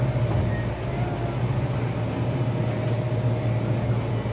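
Steady low hum with a faint, steady higher tone above it.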